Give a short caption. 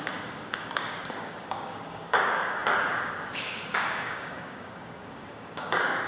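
Table tennis ball being hit back and forth in several short rallies.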